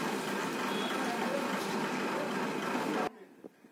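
Steady loud rushing noise of a borewell-cleaning compressor rig running during desilting, which cuts off suddenly near the end.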